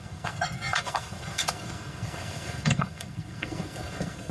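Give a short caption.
A wooden chest with metal clasps and hinges being opened.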